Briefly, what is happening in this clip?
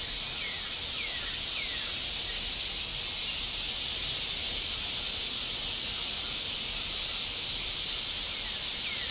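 Forest ambience.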